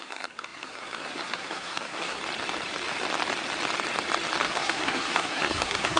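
Heavy rain falling, with many close raindrop hits ticking over a steady hiss, growing steadily louder.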